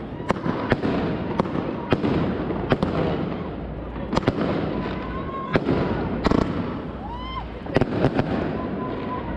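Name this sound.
fireworks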